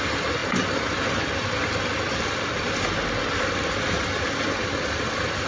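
Steady hiss of chopped spinach sautéing in a pot while it is stirred with a wooden spoon, with two light knocks of the spoon against the pot, about half a second in and near the end.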